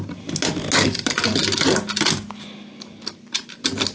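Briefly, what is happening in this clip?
Irregular metallic clicks, scrapes and clatter of pincers gripping and pulling at wire terminals and a transformer inside a sheet-metal battery charger case, as the transformer is taken out.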